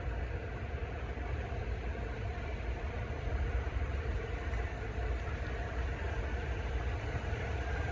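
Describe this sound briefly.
New York City subway train approaching a station on the local track, its rumble slowly growing louder.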